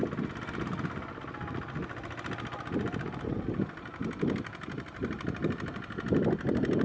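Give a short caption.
Two-wheel walking tractor's single-cylinder diesel engine chugging under load, pulling a trailer of rice sacks through mud.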